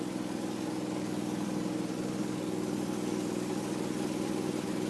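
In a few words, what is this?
boat engine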